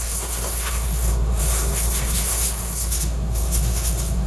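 Compressed-air blow gun hissing as it blows grinding dust off bare metal. It comes in bursts, with short breaks about one and a half seconds in and twice near the end.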